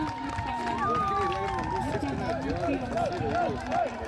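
Volleyball spectators shouting and calling out, many voices overlapping, with one long drawn-out call about a second in.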